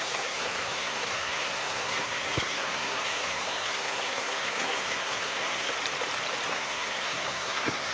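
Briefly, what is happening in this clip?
Steady rush of a small waterfall splashing onto rocks and the shallow stream running over stones below it.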